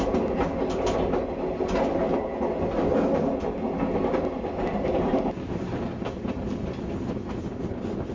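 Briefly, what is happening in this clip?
Steam locomotive C10 8 chuffing as it hauls old-type passenger coaches, heard from inside a coach with the wheels clattering along the rails.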